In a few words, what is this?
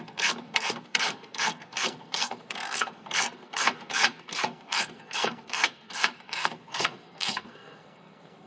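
ratchet wrench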